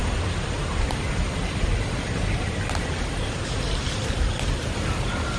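Curry leaf sprigs being picked by hand: three sharp snaps of stems breaking off amid leaf rustling, over a steady low background rumble.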